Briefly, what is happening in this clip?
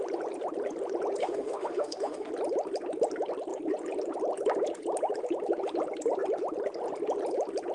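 Aquarium air bubbles rising through water: a steady, dense bubbling that does not change.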